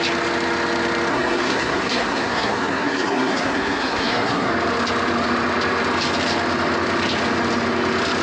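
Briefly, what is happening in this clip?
Skid steer running a hydraulic Bigfoot brush cutter through brush and small trees. The engine runs steadily.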